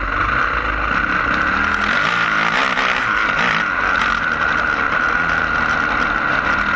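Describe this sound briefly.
Yamaha YZ450F's single-cylinder four-stroke engine running hard as the bike is ridden around a dirt motocross track. The revs rise and fall over and over with the throttle.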